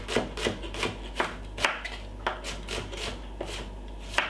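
Kitchen knife finely chopping a red onion on a wooden cutting board: a steady run of short knife strikes on the board, about two to three a second.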